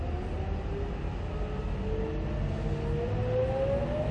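Scania K230UB Euro 4 city bus heard from inside the passenger saloon, accelerating: a low engine drone with a transmission whine that rises steadily in pitch.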